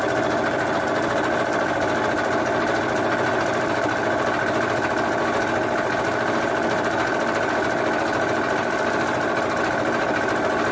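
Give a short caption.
Vertical milling machine face-milling mild steel with an 80 mm face mill at about 800 rpm under power table feed: a steady cutting and motor drone with many steady tones, even in level throughout.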